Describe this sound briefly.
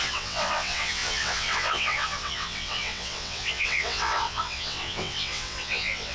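A flock of free-range desi chickens clucking and calling.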